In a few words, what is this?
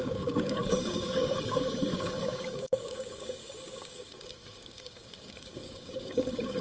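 scuba bubbles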